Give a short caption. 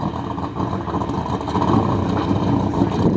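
Engine of a stock-car-style race car running steadily as the car drives past.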